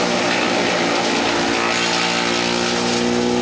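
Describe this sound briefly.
A single sharp clang as the chipper's steel infeed tray drops open.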